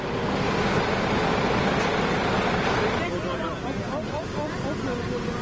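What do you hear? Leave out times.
Fire trucks' diesel engines running as they move along the road.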